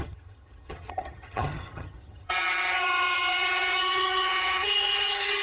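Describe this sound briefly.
A few knocks and clunks.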